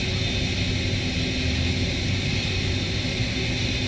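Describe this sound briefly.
Bombardier Q400's Pratt & Whitney Canada PW150A turboprop engines running with a deep rumble and a steady high whine.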